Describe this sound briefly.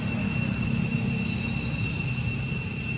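Steady low rumble with a continuous, even high-pitched drone above it.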